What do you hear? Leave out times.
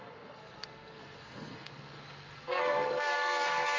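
Train horn with several tones sounding together: a short blast.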